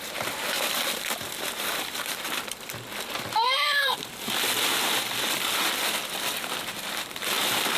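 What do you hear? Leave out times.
Woven plastic tarp rustling and crinkling as it is pulled out and shaken open, over steady rain.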